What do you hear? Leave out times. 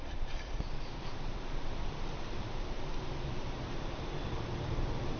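Jackfruit seed curry sizzling in an iron kadai over a wood fire.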